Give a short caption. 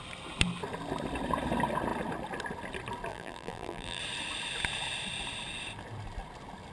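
A scuba diver's regulator breathing heard underwater.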